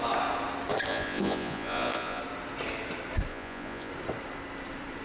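Ferrari 458 Italia door being opened by its handle: a few sharp clicks and knocks from the handle and latch about a second in, and a low thud about three and a half seconds in as the door swings out.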